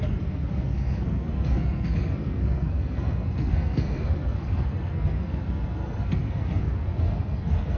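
Loaded autorack freight cars rolling past on the rails, a steady low rumble with a few faint wheel clicks scattered through it.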